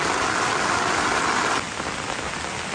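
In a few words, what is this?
rain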